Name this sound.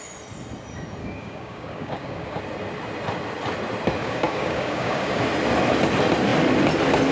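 electric train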